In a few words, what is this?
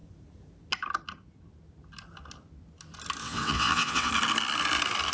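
toy truck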